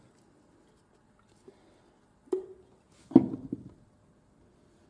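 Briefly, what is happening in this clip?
A few knocks and clunks of a glue pot and tools being set down on a hard work board.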